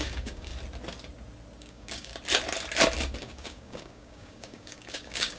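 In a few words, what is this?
card pack wrapper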